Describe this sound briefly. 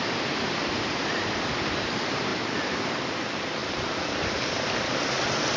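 Sea surf washing against a rocky shore: a steady rushing noise with no distinct breaks.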